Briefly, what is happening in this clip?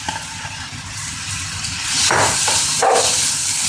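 Minced onions sizzling as they drop into hot olive oil in a frying pan, the hiss starting suddenly and running steadily. A spatula clicks and scrapes against the pan and bowl throughout.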